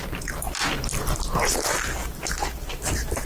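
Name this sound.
eating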